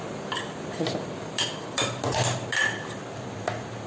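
A metal spoon stirring thick spice paste in a glass bowl, clinking and scraping against the glass in a string of separate sharp taps, most of them bunched together in the middle.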